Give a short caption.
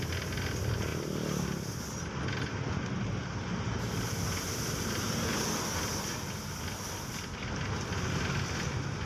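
Steady road and wind noise heard from inside a moving vehicle.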